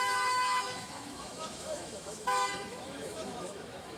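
Car horn honking twice: a blast of nearly a second, then a short toot about two and a half seconds in.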